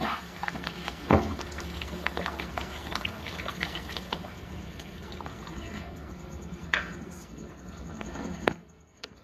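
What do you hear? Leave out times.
Water poured in a steady stream into a pot of hot curry masala to make the gravy, with a few sharp knocks along the way.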